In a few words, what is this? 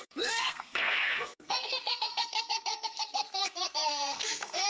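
laughter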